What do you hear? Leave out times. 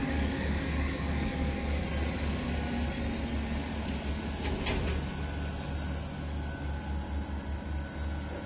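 Diesel engine of a wheeled material-handling crane running steadily as it works a clamshell grab loading bulk corn, with a couple of sharp metal clanks.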